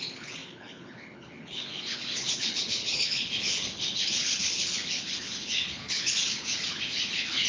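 A roomful of lovebirds chattering with constant high, overlapping chirps. It is thinner at first and becomes dense from about one and a half seconds in.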